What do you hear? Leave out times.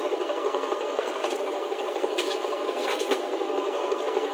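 A JCB backhoe loader's diesel engine running steadily under work, with a mechanical rattle throughout.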